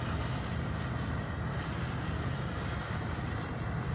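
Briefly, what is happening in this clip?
New Holland TX68 Plus combine harvester working through standing barley: its 310-horsepower Iveco engine runs under steady load over the constant whirr and rattle of the threshing machinery.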